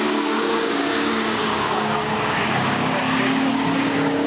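Engines of several race trucks running together in a pack: a steady drone of overlapping engine notes whose pitch drifts a little down and back up midway.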